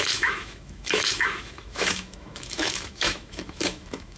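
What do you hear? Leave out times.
Slime being squeezed and pressed by hand, making wet squelches and crackling pops of trapped air in a run of separate bursts.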